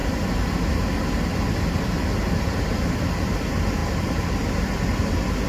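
Steady cabin sound of a Mazda CX-30 idling at a standstill with the air conditioning running: a low engine hum under the even sound of air blowing from the vents.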